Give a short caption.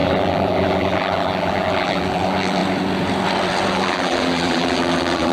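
Propeller-driven biplanes flying low past, their piston engines droning.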